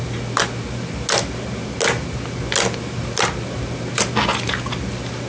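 Fingers pressing and poking clear slime tinted with purple and blue eyeshadow, making six sharp slime clicks about every three quarters of a second, then a short run of fainter crackles.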